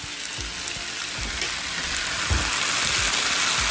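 Diced potatoes frying in olive oil in a skillet: a steady sizzle that grows gradually louder, with a few soft low thumps.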